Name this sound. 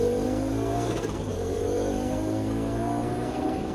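rally car engine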